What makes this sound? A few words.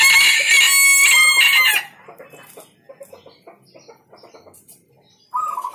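dove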